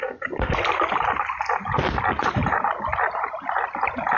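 River water gurgling along the bank, with a few sharp clicks.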